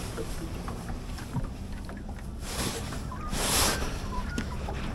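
Small waves lapping against the hull of a small boat, with a low steady hum underneath, faint scattered ticks, and a brief rush of noise a little past halfway.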